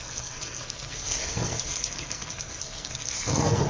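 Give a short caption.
Thick egg curry simmering in a steel pan, a steady bubbling hiss.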